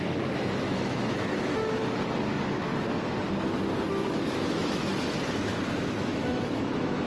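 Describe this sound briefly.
Steady city street traffic noise from cars and motorbikes driving along the road.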